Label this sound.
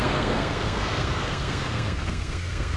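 motorcycle engine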